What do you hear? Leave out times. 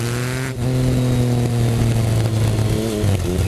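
Triumph Speed Triple 1050's inline three-cylinder engine and exhaust under way.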